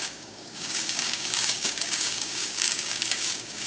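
Clear plastic cling wrap crinkling as hands fold and twist it tightly around a disc of sticky cookie dough, a continuous fine crackle that starts about a second in.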